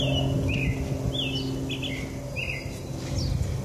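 A small bird chirping over and over, short falling chirps about every half second, over a steady low hum that fades out about two-thirds of the way through.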